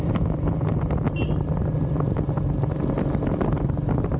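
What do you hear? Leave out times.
Royal Enfield Himalayan 450's single-cylinder engine running under way, its note rising and falling as the throttle changes.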